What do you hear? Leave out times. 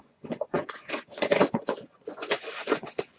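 Plastic shrink wrap crinkling and tearing as it is stripped off a sealed cardboard box of hockey cards, mixed with irregular taps and clicks of the box being handled.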